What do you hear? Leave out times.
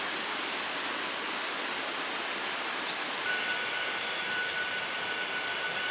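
Steady rushing outdoor background noise.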